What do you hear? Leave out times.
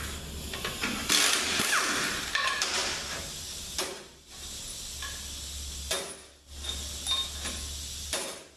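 Hissing noise from work on a transmission on the bench, broken by short knocks and pauses.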